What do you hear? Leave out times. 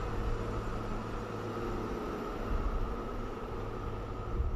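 Komatsu motor grader's diesel engine running steadily under load as it blades soil, a low rumble over a constant hum.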